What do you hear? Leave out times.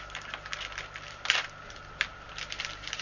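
Clear plastic protective film on a diamond painting canvas crinkling and crackling irregularly as it is lifted off the sticky glue and pulled straight.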